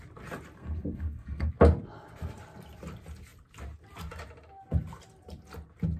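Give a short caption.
Wet handling sounds as a soaked cloth is worked out of a humidifier's plastic base over a tub of water.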